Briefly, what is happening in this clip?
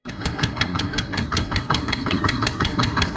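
Eicher 242 tractor's diesel engine running with a steady, rapid chugging beat while it pulls a trolley along a dirt track.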